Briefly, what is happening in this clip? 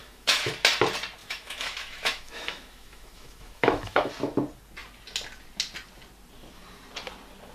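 Metal knives and tools clinking and clattering as they are picked up and put down on a table, in several separate clusters of knocks and scrapes.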